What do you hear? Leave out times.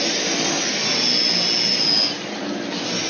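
Electric rotary car polisher running with a steady high whine, its pitch wavering as the foam pad is worked over the car's painted door panel.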